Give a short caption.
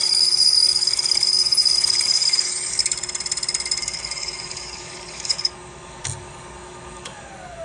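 Milling machine spindle running.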